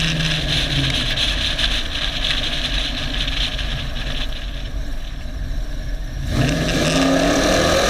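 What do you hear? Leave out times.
Cammed 5.3-litre V8 of a GMC Sierra pickup pulling the truck along the road.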